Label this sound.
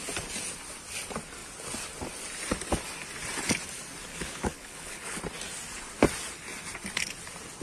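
footsteps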